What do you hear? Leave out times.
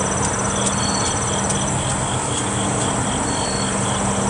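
Crickets and other insects calling.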